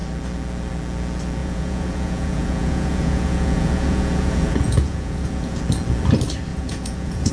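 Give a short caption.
Glass canning jars, a metal jar lifter and a stainless canning funnel clinking and knocking against each other and the counter, a handful of separate sharp clinks spread through, over a steady low hum.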